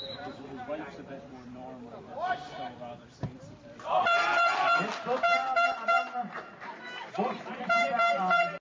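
Voices of players and spectators calling out on a football pitch, then a fan's horn blown in long, steady blasts about halfway through and again near the end, louder than the voices.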